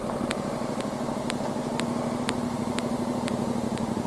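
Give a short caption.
Motorcycle engine running under way, heard from the bike.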